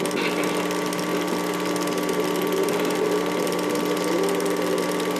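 Home-movie film mechanism running with a steady, rapid whir and clatter over a constant hum.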